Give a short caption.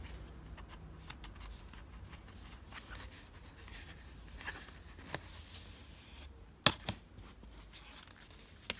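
Paper rustling and sliding as a CD's lyric booklet and folded paper insert are handled and their pages turned, in short scattered bursts.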